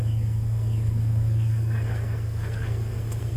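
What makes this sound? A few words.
drill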